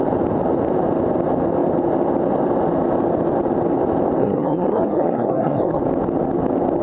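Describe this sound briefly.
Bell 206 JetRanger helicopter's Allison 250 turbine and main rotor running steadily at flight power, heard from the cockpit as it lifts off and climbs.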